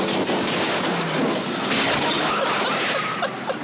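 Film soundtrack of cars driving down a long flight of stone steps during a car chase: a dense, continuous clatter and rattle of the car bodies bouncing from step to step.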